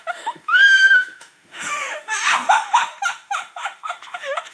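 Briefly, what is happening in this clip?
Girls laughing and giggling in short bursts.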